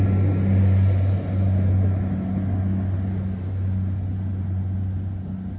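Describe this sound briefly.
Irish Rail InterCity diesel railcar moving away along the platform, its low engine drone and rail noise fading steadily as it recedes.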